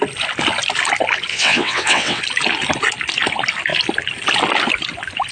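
Many tengra catfish stranded in the shallow mud of a drained pond, flapping and splashing: a dense, irregular patter of small splashes.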